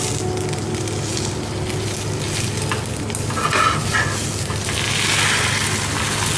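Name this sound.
frying egg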